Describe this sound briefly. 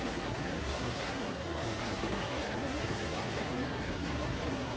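Autorack freight cars rolling past at close range: a steady, loud rumble of steel wheels on rail with a continual clickety-clack of wheels over rail joints.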